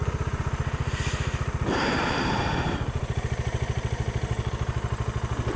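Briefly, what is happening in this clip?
Bajaj Dominar 400 motorcycle's single-cylinder engine running at a steady, pulsing low speed.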